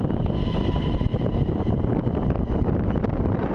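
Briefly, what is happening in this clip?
Bombardier Regina electric multiple unit running past close by: a steady rush and rumble of wheels on rail.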